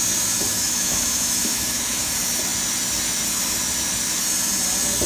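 Jeweler's flexible-shaft rotary handpiece running steadily, its abrasive bit smoothing the outside of a freshly sized and soldered ring; a steady high hiss that cuts off near the end.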